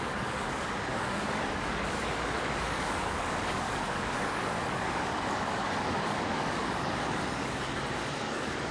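Street traffic noise, a steady rush of passing cars, with a car driving past close by about five and a half seconds in.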